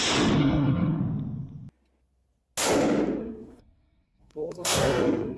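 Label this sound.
rifle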